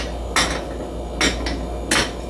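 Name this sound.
citrus press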